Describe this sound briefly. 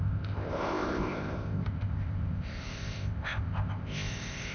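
Hamilton Microlab STAR liquid-handling robot running: a steady hum with a faint high tone, broken by about five short bursts of motor whir as its pipetting arm moves, with a few light clicks in between.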